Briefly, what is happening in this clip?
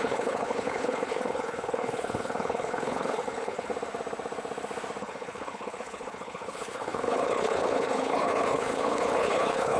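Hyosung GT125R's 125 cc V-twin engine running as the motorcycle rides off, its pitch rising and falling with the throttle.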